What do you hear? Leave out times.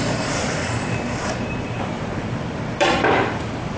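Sharp knocks of a knife and tuna loin on a wooden cutting board during the cutting of a bluefin tuna loin.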